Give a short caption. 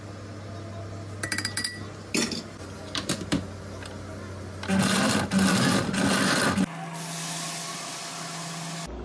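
A few clicks and knocks as the blender jar and lid are handled.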